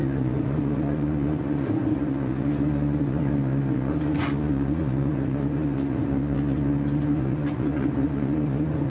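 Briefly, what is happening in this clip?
A steady, unchanging engine drone, with a few faint clicks over it.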